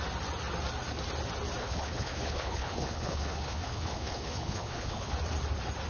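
Garden hose spray nozzle spraying a steady hiss of water onto a wooden fence: a low-pressure soft rinse, not a pressure washer.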